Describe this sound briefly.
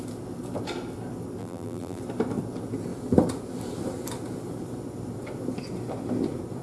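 Scattered small clicks and knocks over a steady low room hum.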